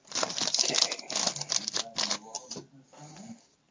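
Foil trading-card booster pack wrapper crinkling and crackling as it is handled by hand. The crackle is dense for the first two and a half seconds, then turns fainter and sparser.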